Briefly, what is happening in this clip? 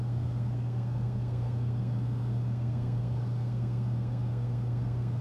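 A steady low-pitched hum with an even hiss over it, unchanging throughout.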